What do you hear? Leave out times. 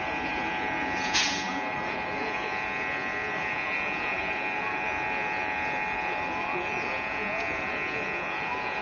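An electric multiple-unit local train standing at a platform, its equipment giving a steady whine.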